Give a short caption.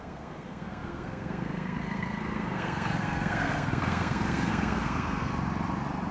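Motorcycle riding noise.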